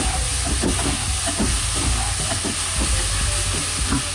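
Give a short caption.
Bitter melon, pork and onion sizzling in a hot frying pan while a slotted spatula stirs and scrapes them.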